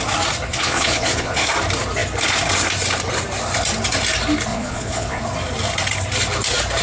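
Scissors snipping through paper in short, irregular cuts while cutting out a circle, with paper rustling. There is one sharp click about six and a half seconds in.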